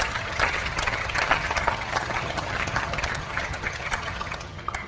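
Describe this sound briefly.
Crowd applauding.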